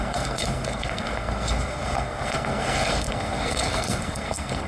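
Scattered small clicks and taps of a plastic laptop cooling fan being handled and set back into its bay in the laptop chassis, with a sharper click about half a second in.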